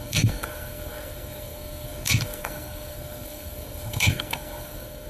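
Rotary leather hole punch pliers snapping through leather three times, about two seconds apart, each sharp snap followed by a fainter click.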